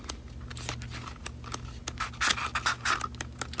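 Paper pages of an album photobook being flipped by hand: a run of quiet rustles and small ticks as the pages turn.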